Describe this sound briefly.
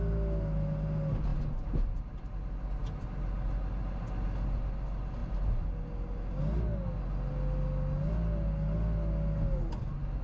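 Front-end loader's engine running and revving up and down as the bucket of salt is raised and the machine moves, heard from inside the cab, with a few sharp knocks.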